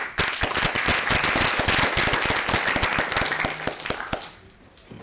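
Audience applauding: dense clapping that starts a moment in and dies away about four and a half seconds in.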